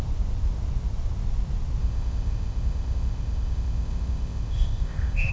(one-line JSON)
{"title": "Berlin, Tempelhofer Feld - former shooting range, ambience", "date": "2020-06-02 03:00:00", "description": "03:00 Berlin, Tempelhofer Feld", "latitude": "52.48", "longitude": "13.40", "altitude": "44", "timezone": "Europe/Berlin"}